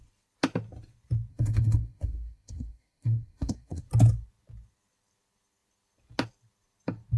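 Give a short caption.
Computer keyboard keys being typed in irregular runs of quick keystrokes.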